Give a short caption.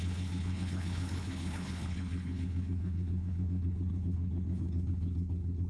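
1960 Plymouth Valiant's slant-six engine running steadily with a loud low drone; it needs a muffler.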